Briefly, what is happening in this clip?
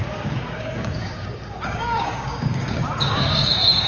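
Basketballs dribbling on a hardwood gym floor during a game, echoing in a large hall, over a steady murmur of spectators' voices. A few short high-pitched squeaks come through at intervals.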